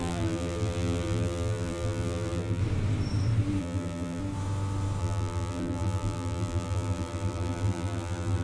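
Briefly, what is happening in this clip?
Naturally aspirated flat-six of a Porsche Cayman 981 race car pulling hard at full throttle, heard from inside the cockpit.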